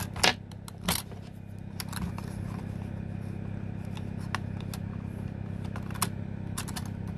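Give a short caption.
Scattered clicks, taps and scrapes from handling the plastic casing of an Aiwa RX308 cassette Walkman and fitting AA batteries into it.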